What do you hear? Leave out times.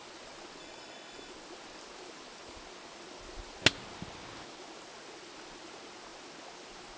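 Steady rush of river water.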